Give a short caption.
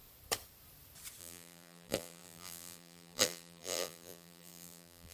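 A long-handled hoe chopping into hard red soil: about six sharp, separate strikes at uneven intervals as the ground is dug.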